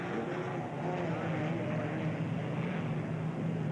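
Unlimited hydroplane at racing speed, its piston aircraft engine giving a steady drone with a low hum that holds one pitch.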